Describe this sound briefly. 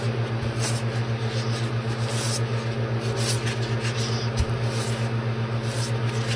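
Paintbrush strokes brushing primer onto the bare wood inside a cabinet box: soft, intermittent swishes over a steady low hum.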